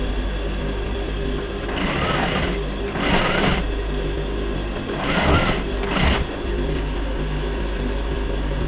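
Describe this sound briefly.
Industrial sewing machine stitching a seam in short runs, about nine of them and often in pairs, with its motor humming steadily between runs.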